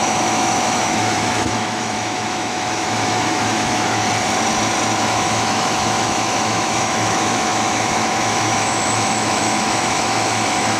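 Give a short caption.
Refrigeration condensing unit running steadily: the Bitzer semi-hermetic compressor and its condenser fan, a constant mechanical noise with a few steady tones in the later part.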